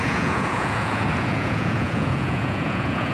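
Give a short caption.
Road traffic on a highway: several vehicles passing in turn, their tyre and engine noise swelling and fading.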